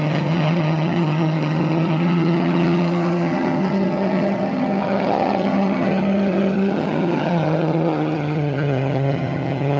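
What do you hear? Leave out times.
Turbocharged diesel pickup engine at full throttle, pulling a weight-transfer sled.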